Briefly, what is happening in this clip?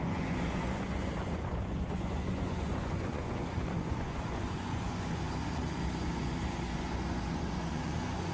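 Outboard motor on an aluminium sled boat running steadily at speed, with the rush of water and spray along the hull.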